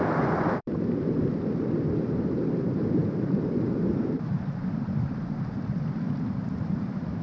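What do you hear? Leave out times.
Water rushing over the stones of man-made rapids.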